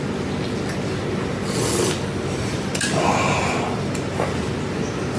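Eating from a soup bowl held at the mouth: slurping beef stew broth and chewing, with a sharp click of chopsticks against the porcelain bowl about two and a half seconds in. A steady low hum runs underneath.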